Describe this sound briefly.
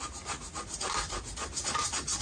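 Slime being squished and mixed by hand, faint.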